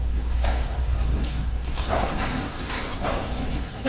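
Light clicks and clinks of a glass test tube and bottle being handled at a lab bench, about six in four seconds, over a steady low hum.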